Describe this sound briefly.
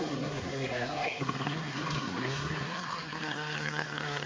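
Dodge pickup truck's engine revving hard as it drives through a mud bog pit, its pitch rising and falling repeatedly with the throttle.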